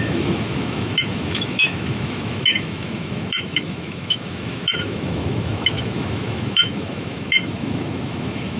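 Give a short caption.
Cutlery clinking against plates and crockery while eating, about a dozen sharp, ringing clinks at irregular intervals, over a steady low background hum.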